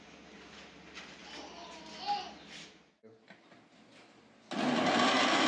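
Electric countertop blender with a glass jar switched on near the end, its motor running loud and steady as it purées banana into a shake. This is the first test run of the new blender.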